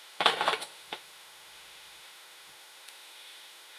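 Bonsai scissors cutting back a juniper branch: a short, loud metallic snip and rustle of several quick clicks about half a second in, then a single sharp click about a second in.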